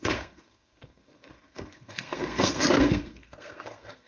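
Cardboard shipping box being opened by hand. A sharp snap comes just after the start; a bit over two seconds in, a longer tearing, scraping rush of packing tape and cardboard flaps being pulled open swells and fades, followed by softer rustling of the packing inside.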